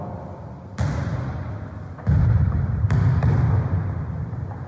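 A football being struck four times in a football-tennis rally, by feet, heads or the floor. Each touch is a sharp thump with a long echo in the large hall, the first about a second in and three more close together from about two seconds on.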